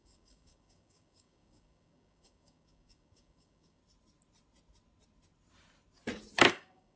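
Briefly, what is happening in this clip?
A soft fluffy brush sweeping over glitter-coated nails, giving a run of faint light ticks.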